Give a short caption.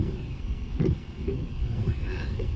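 Knocks and thumps in a fishing boat at uneven spacing, over a low rumbling handling noise, as a big flathead catfish is brought aboard.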